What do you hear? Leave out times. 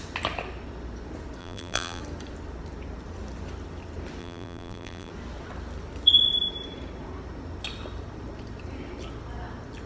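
Eating sounds: shellfish shells crackling as they are peeled by hand.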